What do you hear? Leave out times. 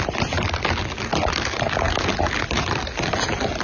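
Light rain pattering on an umbrella canopy overhead: scattered drops tapping irregularly on the fabric.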